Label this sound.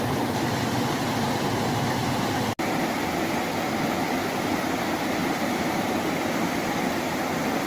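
rushing noise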